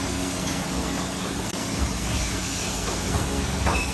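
Steady low mechanical hum of kitchen equipment, with a couple of faint clinks near the end.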